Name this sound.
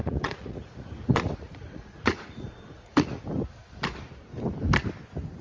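marching footsteps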